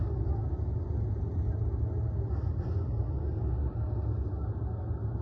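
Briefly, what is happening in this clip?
Engines of a pack of dirt-track race cars running together on the oval, loud and steady with a deep low rumble.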